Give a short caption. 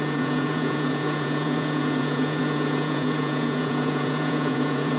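Homemade electric blower running steadily: a motor hum with a rush of air as it blows a jet up its pipe.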